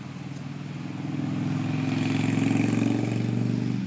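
A motor vehicle's engine running, a steady low drone that grows louder to a peak about three seconds in, then falls away near the end.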